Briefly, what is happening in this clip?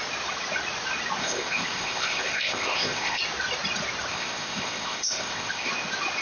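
Steady rain falling on garden foliage and wet ground, with a handful of sharp drops splashing close by.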